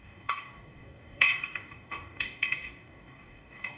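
Hard plastic toy fishing rods and a plastic toy fish clacking together in a string of short, irregular clicks and taps, the loudest about a second in.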